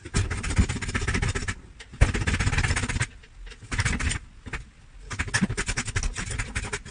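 Trolley jack being pumped up by its long handle to raise a car's rear end: repeated stretches of scraping, clicking strokes with short pauses between them, and a sharp knock about two seconds in.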